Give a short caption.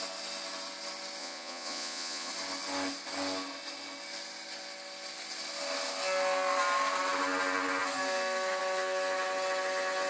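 Homemade high-frequency milling spindle on a CNC machine running and cutting 7075 aluminium: a steady whine of several tones over cutting hiss.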